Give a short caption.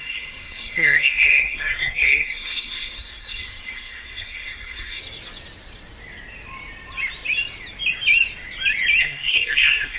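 Several songbirds chirping and singing over one another.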